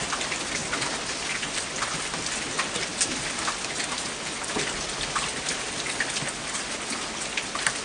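Heavy rain falling steadily: a constant hiss dotted with the sharp ticks of single drops.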